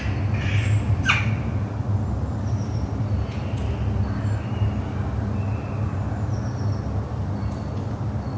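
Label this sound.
crow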